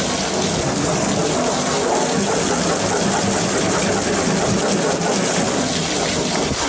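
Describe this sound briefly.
Garden hose pistol-grip spray nozzle jetting water into the grill's metal firebox, rinsing off the foaming cleaner and loosened grime: a steady hiss with water spattering on sheet metal.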